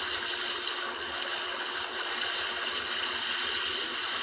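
Shallow sea water washing gently over shoreline rocks: a steady hiss of lapping water.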